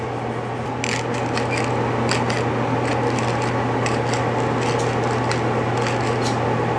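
Irregular crisp clicks and ticks, starting about a second in and going on in an uneven run, over a steady low hum.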